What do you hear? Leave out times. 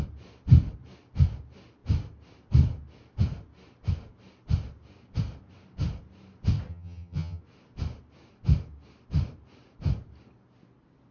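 Kundalini yoga breath of fire.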